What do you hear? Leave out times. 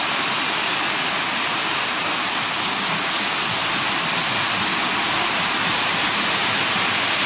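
Steady, even hiss of water.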